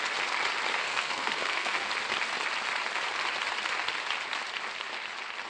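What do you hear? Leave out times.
Studio audience applauding.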